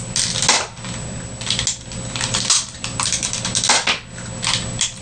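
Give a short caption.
Tiny hand-rotated Nerf dart blaster being cocked and fired.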